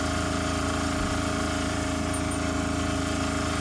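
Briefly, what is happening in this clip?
A machine's motor running steadily at a constant pitch, with a couple of light metal clinks from hand tools.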